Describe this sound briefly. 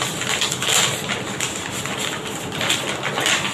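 A sheet of paper being folded and creased by hand on a tabletop: quiet, irregular crinkling and small taps.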